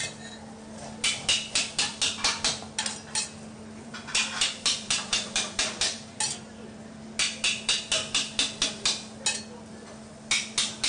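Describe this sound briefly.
Metal teppanyaki spatulas striking the steel griddle while chopping garlic.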